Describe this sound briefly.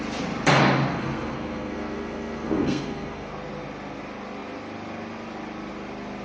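A steady mechanical hum with a few sudden bangs.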